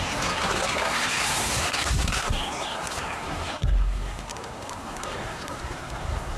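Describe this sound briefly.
A plastic-mesh crayfish trap being hauled out of a pond by its line: water splashes and runs off it, with rustling and handling noise.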